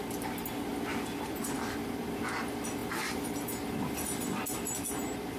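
Two pit bull terriers play-wrestling, making short, soft snuffling and mouthing noises, the loudest about three seconds in.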